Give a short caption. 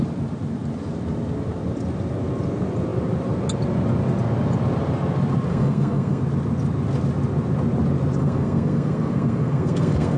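Scion tC's engine and road noise heard from inside the cabin while driving, the engine pitch rising slowly as the car gathers speed.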